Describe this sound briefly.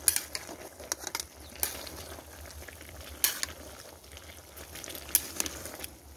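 Pot of pinakbet vegetable stew simmering in an aluminium pot: steady bubbling with scattered sharp clicks and pops.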